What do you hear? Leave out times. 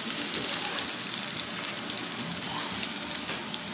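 Carrot-and-egg omelette mixture frying in hot oil in a nonstick pan.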